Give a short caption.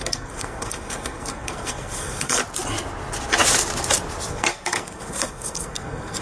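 Hands handling the plastic housing of a Hoover upright vacuum cleaner laid on its back: scattered knocks, taps and rubbing of plastic parts, over a low steady hum.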